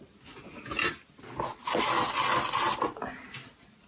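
Handling noise from guitar wiring being worked by hand: a knock about a second in, then about a second of rustling, rubbing scrape as the wires and the blade switch assembly are moved, ending in a click.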